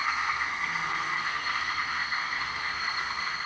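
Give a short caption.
HO-scale model freight cars rolling over the track, a steady rattling whir with a thin high tone, slowly fading as the train moves off.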